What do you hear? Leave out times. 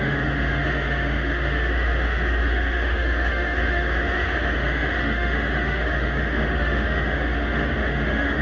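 Steady, loud background noise of a heavily amplified recording: an even hiss with a low rumble and hum underneath, unchanging throughout.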